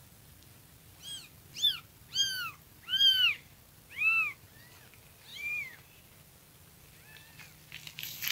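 Newborn kittens mewing: about seven short, high-pitched mews in a row, each rising and falling in pitch, with a crackling rustle near the end.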